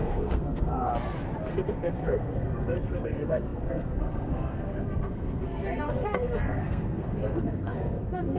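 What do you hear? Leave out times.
Wind buffeting the microphone as a steady low rumble.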